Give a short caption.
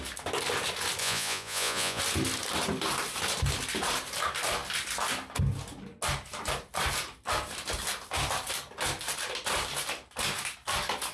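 Empty plastic water bottles being crushed under bare feet: a dense, continuous crackling and crinkling of thin plastic, with a few low thuds along the way.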